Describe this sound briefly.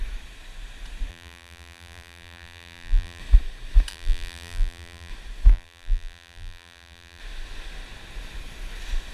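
Ocean surf surging and washing over lava rocks.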